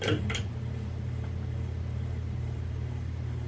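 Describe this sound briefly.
1997 Hampton Bay Rockport ceiling fan motor running with a steady low hum and a faint buzz. Its pull chain is on low, so the motor is given too little capacitance for the speed it is trying to reach.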